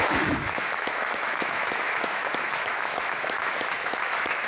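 Audience applauding: a loud swell of clapping at the start that settles into steady clapping, with single claps standing out.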